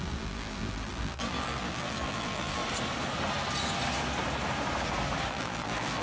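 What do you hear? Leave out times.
Bulldozer's diesel engine running steadily under load, with scattered metallic clanks and knocks.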